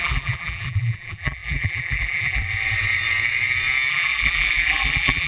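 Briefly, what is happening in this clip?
Racing kart engine at full throttle, heard from on board. Its pitch climbs steadily along each straight and drops quickly when the driver lifts for each corner, repeating several times, over a constant low rumble.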